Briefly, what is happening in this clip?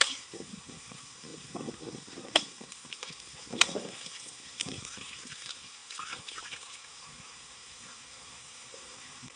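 A few sharp knocks of a pointed tool driven into a coconut shell, with coconut water running out.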